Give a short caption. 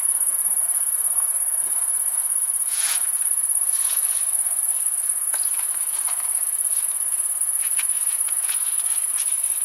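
Steady high-pitched trill of crickets, with soft rustles and taps of a lavash flatbread being rolled up by hand on a table.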